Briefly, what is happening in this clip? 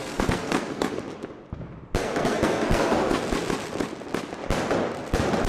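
Fireworks for All 'The Gladiator' double compound cake firing loud, rapid volleys of shots that burst overhead. The firing comes in several stretches, each starting abruptly.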